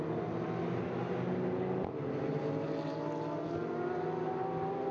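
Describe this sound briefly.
Racing cars passing one after another, their engines overlapping and each rising in pitch through the gears with drops at the gear changes. The cars are under a double-yellow flag zone, held to 60 km/h with no overtaking.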